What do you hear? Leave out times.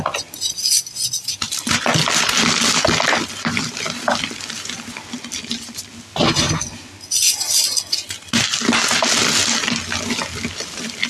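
Hands crushing and crumbling reformed gym chalk and loose chalk powder: dry, crisp crunching and crackling. It comes in repeated handfuls with short quieter pauses between.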